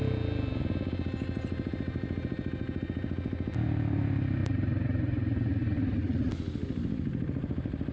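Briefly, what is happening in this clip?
Motorcycle engine running while riding, its pitch rising and falling again and again with throttle and gear changes.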